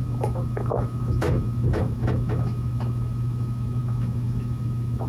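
A person gulping water from a glass jar: a quick run of faint swallows over the first couple of seconds, then a couple more near the end.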